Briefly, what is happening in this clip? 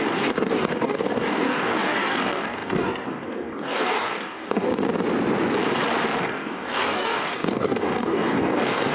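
Fireworks display: a dense, unbroken barrage of firework bursts in rapid succession.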